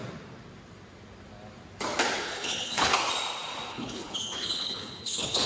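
Squash rally: the ball cracked by rackets and smacking off the court walls in a run of sharp hits starting about one and a half seconds in, with short high squeaks of shoes on the wooden floor between the shots.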